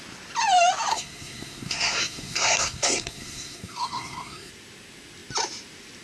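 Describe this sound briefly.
Newborn baby squeaking in her sleep: a run of short, high squeaks, several wavering or sliding up and down in pitch, with quiet gaps between.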